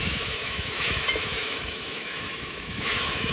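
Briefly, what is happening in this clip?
Chopped tomatoes, green peppers and onions frying and sizzling in an aluminium pressure-cooker pot while a wooden spoon stirs and scrapes through them.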